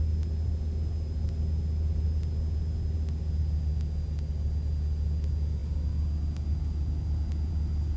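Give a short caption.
Steady low drone of a Cessna 172's engine and propeller heard from inside the cabin in flight, with a faint high whine running over it.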